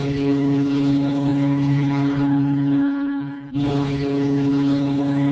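Ice hockey goal horn sounding a deep, steady, ship-like blast in two long pulls: the first lasts about three and a half seconds, and after a brief dip the second carries on to the end. It is a stand-in horn, not the club's actual arena horn, and signals a goal scored.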